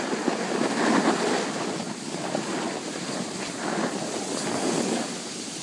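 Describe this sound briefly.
Snowboard sliding and scraping over packed snow, a rushing hiss that swells and fades, with wind on the microphone.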